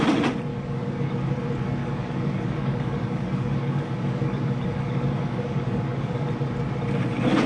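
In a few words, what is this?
lathe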